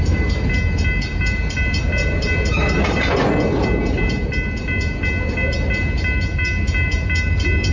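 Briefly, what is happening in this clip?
Freight train rolling past close by.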